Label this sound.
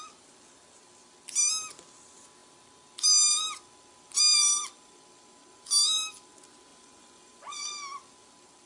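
cat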